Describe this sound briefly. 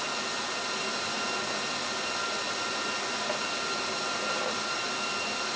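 A Millermatic 211 MIG welder running .030 wire on mild steel.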